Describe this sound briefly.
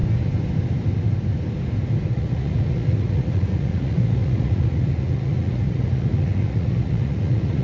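Steady low rumble inside the passenger cabin of a Boeing 747-8 airliner descending on approach, the engines and rushing air heard from a window seat over the wing.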